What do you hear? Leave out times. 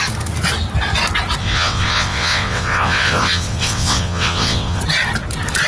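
Miniature schnauzers, a puppy among them, play-fighting: dog noises amid many quick scuffling clicks.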